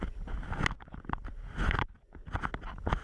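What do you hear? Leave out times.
Muffled underwater sound picked up through a GoPro's sealed waterproof housing: a rapid, irregular string of clicks and knocks from water, bubbles and handling of the camera, over a low rumble.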